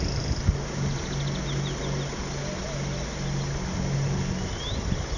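Outdoor ambience: a low steady engine hum that fades out near the end, with small birds chirping and a short rising whistle call about four and a half seconds in, over rumbling wind on the microphone.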